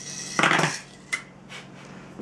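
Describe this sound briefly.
Yo-yo being thrown and caught: a series of sharp clicks and short clattering rattles.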